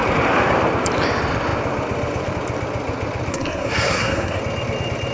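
Old BMW motorcycle's engine running at low revs as the bike rolls slowly and eases off, with steady rushing road and air noise. About two-thirds of the way in a steady high-pitched beep starts, fitting a pedestrian crossing's signal.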